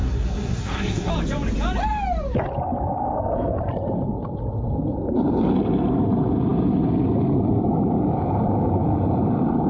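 Open-air boat engine and water wash on the deck of a sportfishing boat, with a few short swooping sounds, then the sound suddenly turns dull and muffled: a boat's engines and rushing water heard underwater, a steady rumble that gets louder about halfway through.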